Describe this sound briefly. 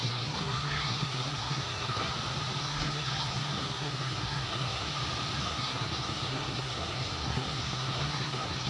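Steady open-air ambience from a high balcony: a constant low mechanical hum and drone, with faint distant voices.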